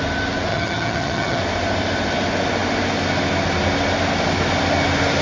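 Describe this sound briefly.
Diesel passenger trains at a station platform.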